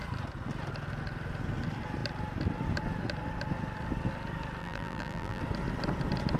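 Honda motorcycle engine running steadily while riding along a sandy dirt track, with small knocks and rattles from the bumps.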